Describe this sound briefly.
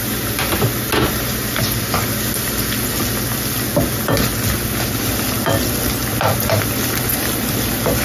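Diced ham, onion and green pepper frying in a skillet with a steady sizzle, while a spatula stirs and scrapes through them, clacking against the pan now and then.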